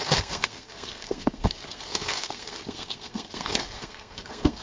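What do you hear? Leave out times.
Clear plastic stretch wrap crinkling and tearing as it is pulled off a cardboard box, with irregular sharp snaps and knocks as the box is turned over.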